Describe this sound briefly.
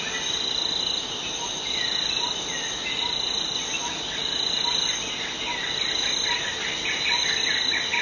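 Jungle ambience: a steady, high-pitched chorus of insects, one band pulsing.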